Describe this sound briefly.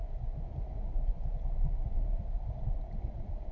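Muffled underwater sound through a GoPro's waterproof housing: a steady low rumble with a droning hum over it, and a few faint clicks and knocks.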